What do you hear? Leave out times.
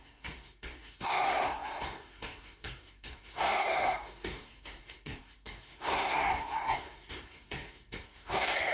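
A man breathing hard from exertion.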